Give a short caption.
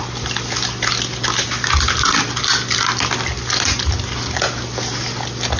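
A German shorthaired pointer chewing and crunching dog treats, with sharp crunches and bites coming in irregular clusters and pauses between them. A steady low hum runs underneath.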